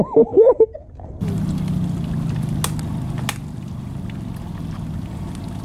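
Outboard motor on a small aluminum jon boat running steadily, a low hum over water wash, easing down a little about halfway through.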